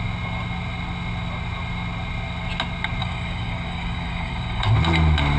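Ferrari 458 Challenge's 4.5-litre V8 idling steadily, heard from inside the cabin. About five seconds in the engine note steps up sharply and gets much louder. Two sharp clicks come near the middle.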